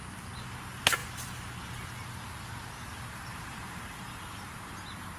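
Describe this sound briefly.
Traditional bow being shot several times: separate sharp snaps of bowstring release and arrow.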